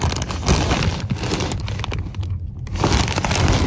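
Clear zip-top plastic bag crinkling as a hand handles it inside a fabric bag, in two stretches with a short break a little past halfway.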